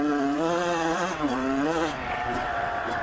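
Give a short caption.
Kawasaki KX100 two-stroke dirt bike engine revving up and down while riding, its pitch climbing and dropping back again and again as the throttle opens and the gears change.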